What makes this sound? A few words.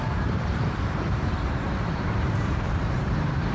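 jet airliner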